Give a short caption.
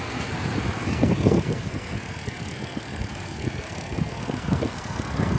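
Wind noise on the microphone and the rattle of a bike rolling over a rough dirt track.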